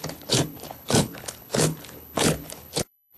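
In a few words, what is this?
slime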